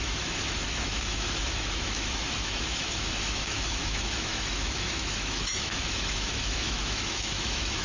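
Pork belly and hot dogs sizzling steadily on an electric grill plate. A single sharp click sounds about five and a half seconds in.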